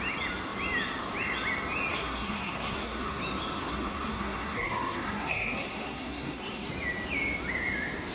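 Songbirds singing in repeated short phrases over a faint, steady high hum from a Class 73 electro-diesel approaching in the distance; the hum drops away about five seconds in.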